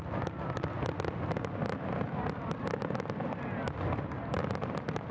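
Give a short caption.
Aerial fireworks shells bursting in a dense, unbroken barrage of bangs and crackle, the rapid-fire volley of a display's finale.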